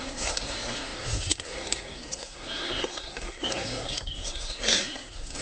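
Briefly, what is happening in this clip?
Rope-climbing gear, rope and clothing rustling and scraping in uneven surges as a caver hauls himself up the last of the shaft, with a few short bird chirps.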